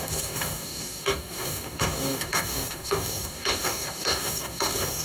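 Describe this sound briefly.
A blue-steel deba knife being rubbed back and forth on a wet Shapton Pro 2000 waterstone.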